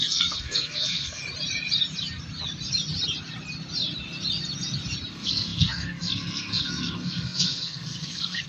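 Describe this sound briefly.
Many small birds chirping and twittering, a dense chatter of short high chirps, over a steady low rumble.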